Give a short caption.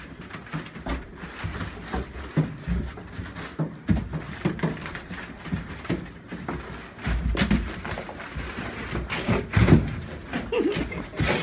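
Newspaper spread over a kennel floor crinkling and rustling as bulldogs scramble over it, with frequent close knocks and scuffs from the phone being handled among the dogs.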